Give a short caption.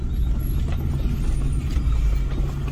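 Toyota FJ Cruiser's 4.0-litre V6 running at low speed on a rough dirt track, heard from inside the cabin as a steady low drone.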